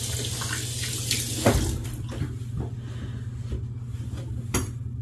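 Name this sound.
water tap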